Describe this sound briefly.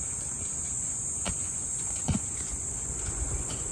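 Steady high-pitched chorus of insects, broken by about five sharp clicks or knocks scattered through it.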